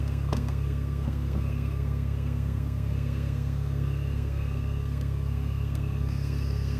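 A steady low mechanical hum with a few constant tones in it, and a faint high chirp repeating about every half second.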